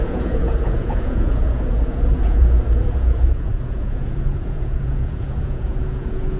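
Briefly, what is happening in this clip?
Amtrak Empire Builder passenger train running at speed, heard from inside the cars: a steady low rumble of wheels on track.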